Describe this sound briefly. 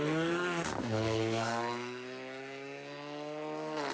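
Volkswagen Golf 1.4 TSI's turbocharged four-cylinder petrol engine with downpipe and Varex valved pop-bang exhaust, accelerating hard.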